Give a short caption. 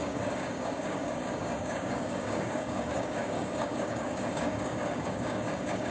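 Non-woven fabric roll cutting machine running steadily, its motors turning the fabric roll and driving the cutting blade.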